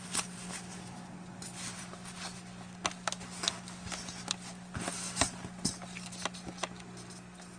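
An original WWII Soviet aluminium canteen handled and slipped out of its cloth cover: fabric rustling with scattered light clicks and knocks of metal, the sharpest knock a little past two-thirds of the way through.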